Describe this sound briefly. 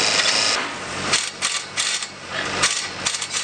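A cordless drill driving the screws and nuts that fasten the block machine's mould, running in short whirring spells, with clicks and knocks of metal tools and parts between.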